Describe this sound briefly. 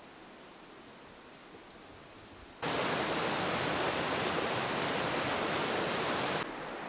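Rushing water in three cuts: a fast mountain river running over stones.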